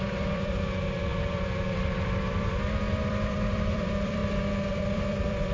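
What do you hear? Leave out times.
iFlight Titan XL5 five-inch FPV quadcopter's motors and propellers whirring steadily in flight.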